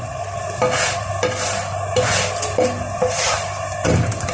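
A spatula pressing and scraping a msemen flatbread against a hot steel griddle, with a sharp click every half second or so over the sizzle of the butter-laden dough. A louder clack comes about four seconds in.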